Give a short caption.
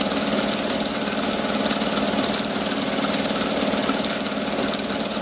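Super 8 film projector running steadily, its motor and shutter making a constant mechanical whir with a low hum.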